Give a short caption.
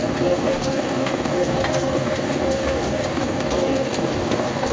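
Small metal lathe running while a twist drill in the tailstock chuck drills through a spinning brass piston blank.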